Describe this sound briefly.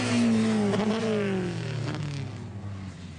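Off-road 4x4 engines at full throttle in a sand drag race.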